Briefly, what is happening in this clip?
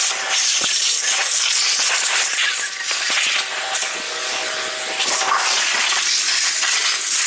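Pressure washer spraying water over a 6.0 LS V8 engine: a steady hiss of spray that swells and eases slightly in strength.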